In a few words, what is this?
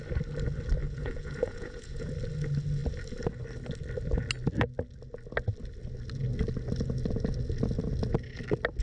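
underwater ambience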